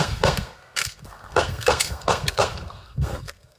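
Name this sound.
gunshots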